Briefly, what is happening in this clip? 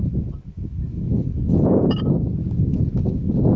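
AR500 steel target plates clinking against the rack's steel hooks and brackets as they are hung.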